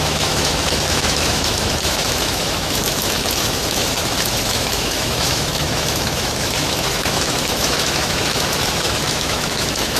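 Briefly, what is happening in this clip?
Light rain or drips falling from the canopy and pattering on forest leaves and ferns.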